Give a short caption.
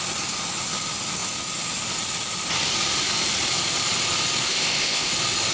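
Band sawmill running steadily, its blade sawing through a log.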